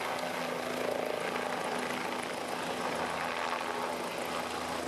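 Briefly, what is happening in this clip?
Air-ambulance helicopter running steadily at close range, its engine and rotor loud as it hovers low to set down.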